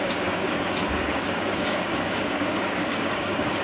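Steady rushing background noise, with faint small clicks and smacks of hand-eating: fingers working rice and curry on plates, and chewing.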